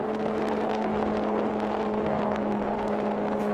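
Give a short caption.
Radio-controlled Spitfire model airplane's motor running at a steady high throttle in flight: a constant buzz at one unchanging pitch over a rushing noise.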